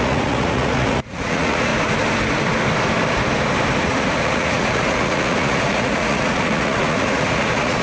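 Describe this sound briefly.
Steady, loud engine and machinery noise running without pause, heard as a dense rushing hiss.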